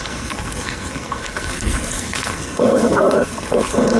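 Puppies eating together from a shared basket, with small chewing clicks, then a few short growls a little under three seconds in as they jostle over the food.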